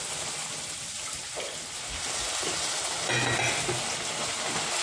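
Milk hitting hot ghee and roasted moong dal in a pan, sizzling and bubbling steadily while a wooden spatula stirs it through. A short clatter of knocks a little over three seconds in.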